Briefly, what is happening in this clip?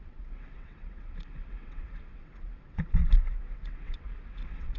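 Hardtail mountain bike rolling fast down a dirt trail: wind buffeting the microphone, tyres running over loose dirt and stones, and scattered clicks and rattles from the bike.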